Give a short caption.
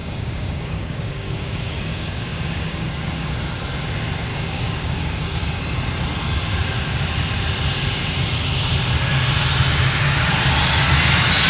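Airbus A320's IAE V2500 turbofan engines spooling up to takeoff thrust on the takeoff roll. The jet noise grows steadily louder through the first two-thirds. Whines glide up in pitch and settle into a steady high whine as the engines reach full power.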